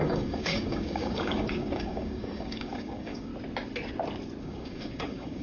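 Wooden spatula stirring a thin curry in an aluminium pressure cooker: soft squelching with scattered light knocks against the pot, the two sharpest in the first second.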